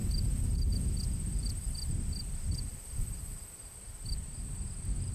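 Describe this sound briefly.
Insects buzzing in a steady high drone.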